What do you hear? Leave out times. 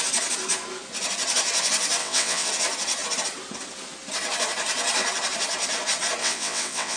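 Black felt-tip marker scribbling faintly on paper as it fills in a solid black shape.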